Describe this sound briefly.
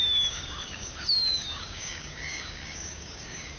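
Birds chirping over a steady, pulsing high insect trill: many short falling chirps throughout.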